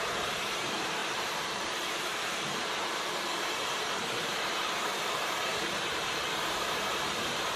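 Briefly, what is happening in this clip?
Dyson Supersonic hair dryer with its wide-tooth comb attachment running steadily on a high, even airflow hiss while it is pulled through hair.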